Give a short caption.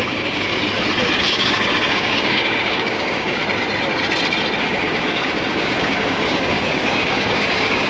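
Train approaching and passing.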